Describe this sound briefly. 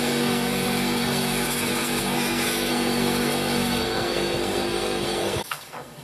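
Bench grinder fitted with a satin (abrasive) wheel running with a steady hum and hiss as a rusted steel cover plate is worked against it to strip rust and paint.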